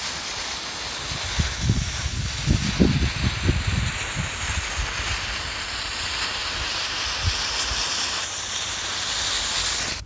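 A one-foot length of Fast Cake cannon fuse burning with a steady hiss, with a few low thumps two to four seconds in. The hiss cuts off suddenly just after ten seconds as the fuse burns out.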